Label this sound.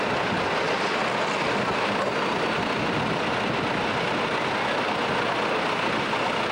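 tractor engine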